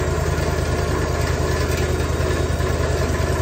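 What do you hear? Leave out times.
An engine idling steadily.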